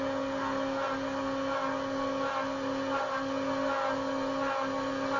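Homemade desktop CNC router cutting into a fibreboard sheet: its small spindle motor whines steadily while the stepper motors drive the axes, their lower tone breaking off briefly about every three-quarters of a second between moves.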